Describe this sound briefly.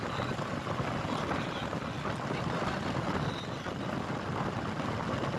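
Steady rumbling noise of a vehicle driving at speed over open sand, its engine and the rush of movement blended together.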